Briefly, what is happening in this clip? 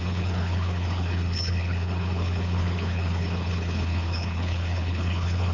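Heavy diesel engines of earthmoving machinery, a bulldozer and a dump truck, running steadily with a low hum.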